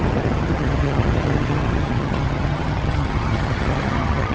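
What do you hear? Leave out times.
City street traffic.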